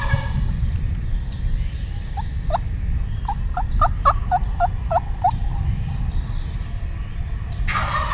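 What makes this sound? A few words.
turkey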